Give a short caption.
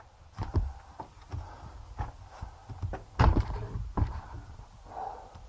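Irregular footsteps and thumps on a stone and dirt floor, mixed with knocks from the camera being carried.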